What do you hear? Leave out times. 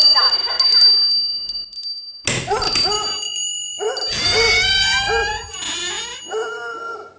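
Children's voices calling out and chattering.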